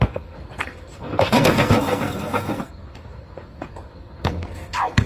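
A basketball bouncing on asphalt during play: one sharp bounce about a quarter-second in, a busier clatter of quick bounces and scuffs in the middle, and a few more knocks near the end.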